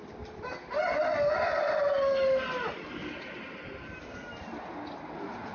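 A rooster crowing once: a single drawn-out crow of about two seconds, starting about a second in and sagging slightly in pitch before it stops.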